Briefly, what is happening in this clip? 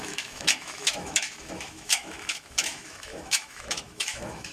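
Old slow-speed stationary 'desi' diesel engine running at about 275 RPM.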